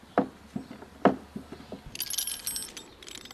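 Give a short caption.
Metal fluted pastry wheel rolling across rolled-out dough on a wooden board, its wheel rattling on its axle in short spells, with a few sharp knocks in between.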